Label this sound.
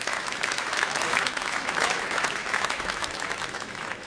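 bowling pins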